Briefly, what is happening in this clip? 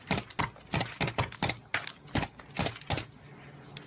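A self-inking rubber stamp is slammed onto sheets of paper in a stack in very quick succession.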